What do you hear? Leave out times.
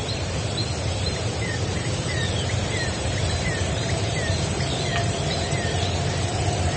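Wild ambience.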